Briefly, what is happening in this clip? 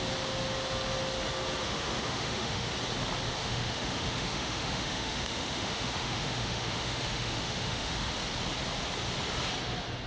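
Fountain jets splashing steadily into their basin, a dense even rush of falling water.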